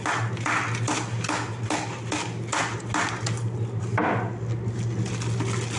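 Steady rhythmic knocking, about two or three sharp knocks a second, with one louder knock about four seconds in, after which the knocks turn fainter and less regular. A low steady hum runs underneath.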